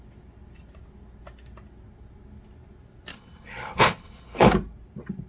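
Small metal carburetor parts and a screwdriver being handled: quiet at first, then a run of short clicks and taps over the second half, with one louder sharp knock a little before the end.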